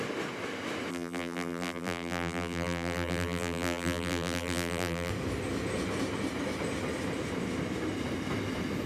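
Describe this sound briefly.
Freight train passing close by: a loud, steady rumble of wheels on rail.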